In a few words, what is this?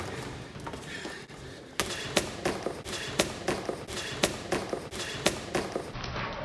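punches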